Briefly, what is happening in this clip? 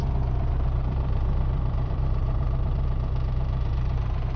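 Jabiru J120's air-cooled flat-four engine and propeller running steadily at low taxi power, heard from inside the cockpit.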